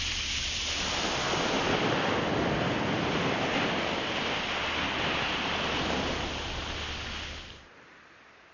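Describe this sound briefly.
Surf washing on the shore with wind on the microphone.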